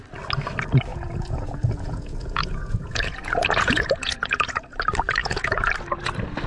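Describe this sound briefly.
Water splashing and sloshing at the surface as a spearfisher swims up to the boat and hauls himself and his speargun onto the stern, with many short splashes over a steady low rumble.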